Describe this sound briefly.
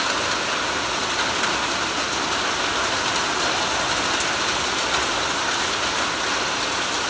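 Hailstorm: rain and hail falling steadily on a corrugated metal roof, a dense, even hiss.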